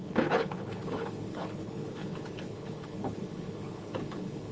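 Small irregular clicks and scrapes of a multimeter test probe being pressed and moved against a diode's leg and solder joints on a CRT TV's chassis board, over a low steady hum. The loudest clicks come about half a second in and just before the end.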